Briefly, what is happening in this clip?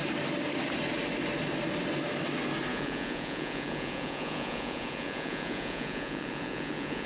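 Steady low hum of a parked Lexus LC500 running.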